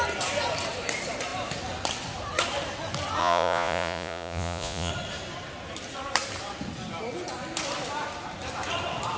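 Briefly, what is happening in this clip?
Badminton play on an indoor court: sharp clicks of rackets hitting the shuttlecock and thuds of footsteps on the court floor, with voices in the background.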